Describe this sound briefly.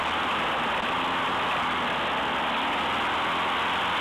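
Off-road racing kart's engine running hard at race speed, recorded onboard. The sound is loud and steady, with the engine pitch wavering slightly.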